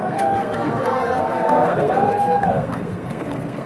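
A pack of runners going by: several voices calling and talking at once, no clear words, over the patter of running footsteps on the road.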